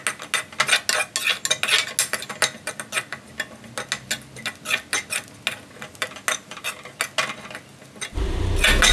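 Spoon scraping and clinking against an aluminium kadai in quick, irregular strokes, stirring grated coconut as it dry-roasts. Near the end a low steady hum comes in under a few last scrapes.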